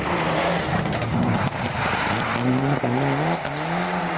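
Mitsubishi Lancer Evolution rally car's turbocharged four-cylinder engine revving up and down repeatedly as the car slides sideways on snow and slush, with a steady rush of tyre and spray noise underneath.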